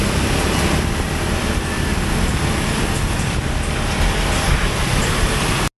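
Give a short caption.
Motorcycle riding in slow city traffic, heard from the bike.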